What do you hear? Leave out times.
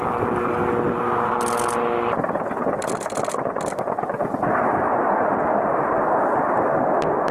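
Bell AH-1Z Viper attack helicopter running and firing on ground targets: a dense run of weapons fire and impacts over the helicopter's engine noise.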